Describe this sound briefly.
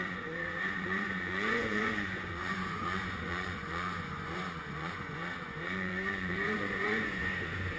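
Ski-Doo Summit XP 800 two-stroke snowmobile engine revving up and down while the sled is ridden through deep snow.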